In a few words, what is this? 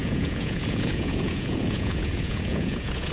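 wind noise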